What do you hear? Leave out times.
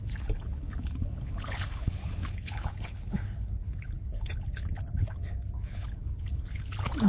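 Hands churning wet mud and muddy water in a flooded hole: irregular squelching, splashing and trickling while the digger gropes for fish.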